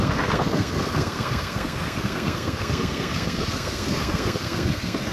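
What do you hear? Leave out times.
Wind buffeting the microphone over the steady wash of breaking surf.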